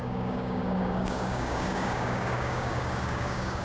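Honda CB 300F Twister's single-cylinder engine idling steadily, with a vehicle passing on the road from just after a sharp click about a second in.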